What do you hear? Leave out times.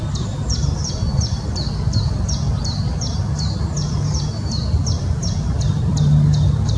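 Small songbirds singing in fast runs of short, high, repeated notes.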